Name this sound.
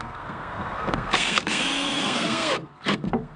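power drill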